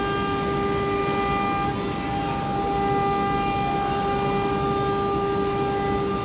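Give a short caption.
CNC router spindle cutting polycarbonate sheet: a steady high-pitched whine with several overtones, holding an even pitch, over a constant rushing noise.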